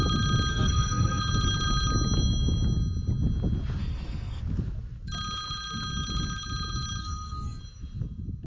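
A high, steady whine made of several tones at once, heard twice: for the first few seconds, then again from about five seconds in until shortly before the end. Underneath is a constant low rumble of wind on the microphone.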